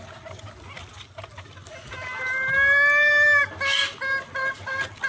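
Chickens calling: about one and a half seconds in, one long drawn-out call rising slightly in pitch, then a brief harsh sound, then a quick run of about seven short clucks.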